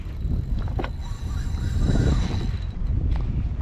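Wind buffeting the camera microphone as a steady low rumble, with a couple of light clicks, one about a second in and one near the end.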